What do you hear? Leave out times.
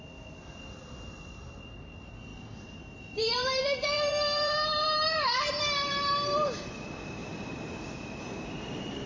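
Subway train approaching the station.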